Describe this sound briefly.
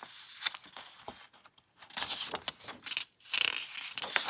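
Large printed paper sheets rustling and crinkling as hands flip and slide them over one another, with sharp paper snaps in between.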